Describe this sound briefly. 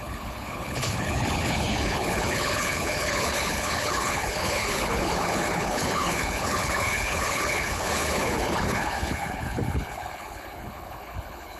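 Coupled Class 444 Desiro electric multiple units passing at speed.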